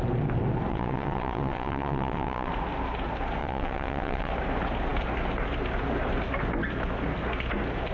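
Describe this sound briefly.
Steady heavy rain.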